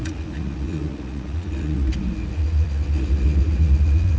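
Low rumble of a car engine running, growing louder toward the end, with two faint clicks.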